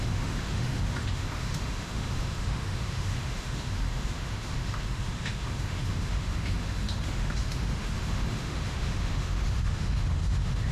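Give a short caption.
Steady rain falling on the ground and pavement.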